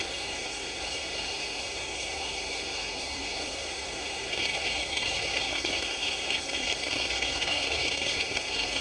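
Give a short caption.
Hitachi DK225A-14 2.5-inch two-platter hard drive spinning with a steady high whine while its heads are driven back and forth by the hdmotion test.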